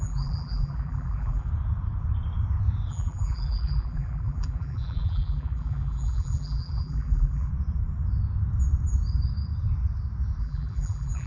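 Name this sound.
bird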